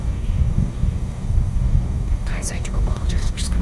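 A person whispering, starting about halfway through, over a steady low rumble.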